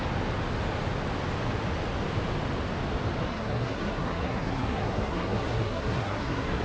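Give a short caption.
Steady rushing of white water churning in the river below a concrete arch dam, mixed with wind on the microphone.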